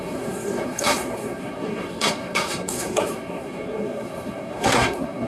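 Metal computer power supply case being handled, with a few light knocks and clicks as it is turned over in the hands, then one much louder thump about four and a half seconds in.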